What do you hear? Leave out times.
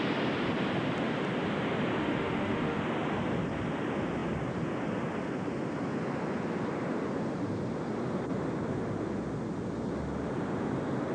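Ocean surf breaking and washing in: a loud, steady rush of crashing waves.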